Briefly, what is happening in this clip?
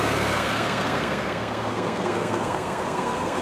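Tractor engines running as tractors drive past one after another.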